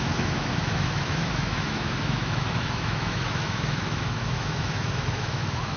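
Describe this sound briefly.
Steady low mechanical rumble with a faint, even hiss above it, unchanged throughout.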